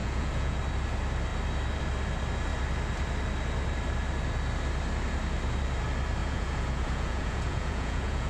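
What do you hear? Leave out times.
Helicopter engine and rotor noise heard inside the cabin in steady forward flight: a loud, unchanging deep drone with a few faint steady whining tones above it.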